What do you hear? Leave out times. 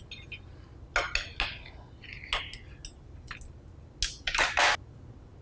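Kitchenware handled on a stone counter: a spatula scraping a frying pan, the pan and plates set down, and a utensil cutting and clinking on a ceramic plate. It is a string of about a dozen separate clinks, knocks and short scrapes with quiet gaps between them.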